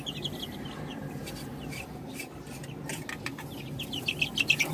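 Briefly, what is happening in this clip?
Chicks peeping in quick, high chirps over the low clucking of chickens in the cages.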